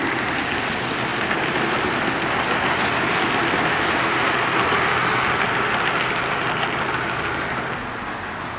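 HO scale model train (a steam locomotive and passenger coach) rolling along the track past the camera. Its steady wheel-and-motor noise swells to a peak midway and drops off about seven and a half seconds in.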